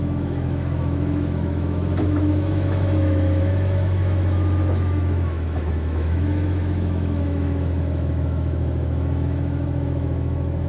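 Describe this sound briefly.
An engine running steadily at a low pitch.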